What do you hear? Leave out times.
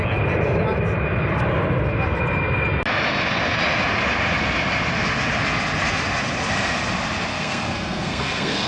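Boeing C-17 Globemaster III's four turbofan engines running as the transport jet rolls on the runway and flies low past with its gear down, a steady whine over a deep rumble. The sound changes abruptly several times where the footage is cut.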